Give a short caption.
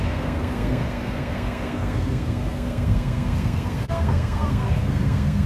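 Cabin running noise of a Nippori-Toneri Liner rubber-tyred automated guideway train moving along its elevated track.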